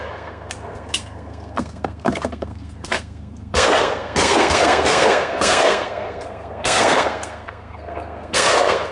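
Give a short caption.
Shotguns firing at clay targets: many shots at irregular intervals, some in quick pairs and runs, some nearer and louder and some fainter, each with a short echo.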